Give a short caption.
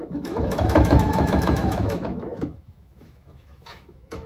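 Electric domestic sewing machine stitching through several layers of folded cotton fabric. It runs in several spells of rapid, even needle strokes with short pauses between them, as a square of stitching is sewn and the fabric is turned at each corner.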